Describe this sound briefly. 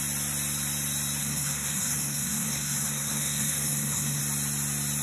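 Engine of a 50-inch wide portable bandsaw mill running at a steady pitch under load as the band blade saws through a large ash log.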